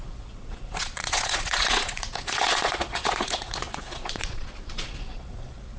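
Foil wrapper of a 2022-23 SP Authentic hockey card pack being torn open and crinkled by hand, with one sharp rip about one and a half seconds in, followed by a burst of crinkling.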